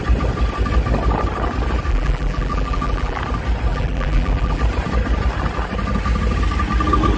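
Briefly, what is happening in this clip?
Outboard motor of a small fishing boat running under way, with wind and water rushing along the hull; it gets louder.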